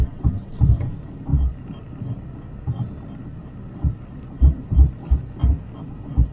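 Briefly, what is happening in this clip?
Ride noise inside a descending cable-car gondola cabin: a steady low hum with irregular low thumps and knocks.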